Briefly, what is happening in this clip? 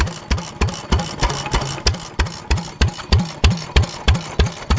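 1943 H.V. McKay Sundial 4 hp single-cylinder stationary engine running, its flywheels spinning.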